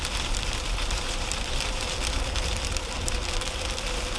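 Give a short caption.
Steady rain hitting a car's windshield and roof over the low rumble of tyres on a wet highway, heard from inside the cabin of a 2010 Toyota Camry at highway speed.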